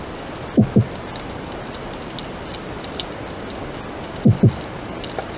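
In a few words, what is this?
underwater knocks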